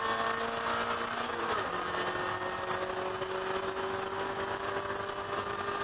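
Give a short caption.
1999 Mazda Miata race car's 1.8-litre four-cylinder engine heard from inside the cabin, pulling hard at full throttle with its pitch slowly rising.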